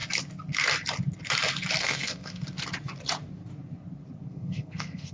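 A hockey card pack's wrapper being torn open and crinkled, in several quick bursts over the first three and a half seconds, then a few faint ticks near the end.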